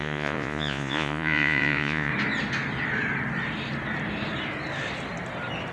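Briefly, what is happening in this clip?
Crows cawing now and then.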